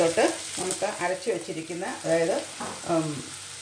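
Chopped onion and coconut flakes sizzling as they fry in oil in a steel saucepan, stirred with a spoon, under a voice speaking.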